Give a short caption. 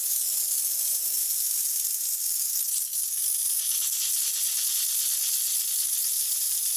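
Steam guns of an LPG-heated steam car washer jetting steam in a steady, loud, high hiss.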